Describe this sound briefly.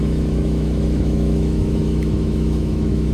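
An engine running steadily at a constant speed.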